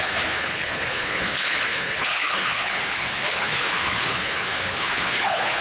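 Ice hockey play on the rink: skate blades scraping the ice and sticks and puck clacking, with several sudden clacks and thuds, echoing in a large arena.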